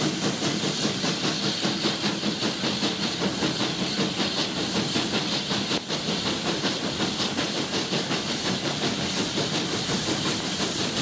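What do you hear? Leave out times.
US Army Transportation Corps S160 2-8-0 steam locomotive working along the line: a continuous hiss of steam with a fast, regular pulse of exhaust beats.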